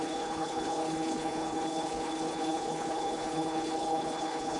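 Steady, faint hum of several fixed tones with light hiss on the R44 helicopter's headset intercom feed, heard between transmissions.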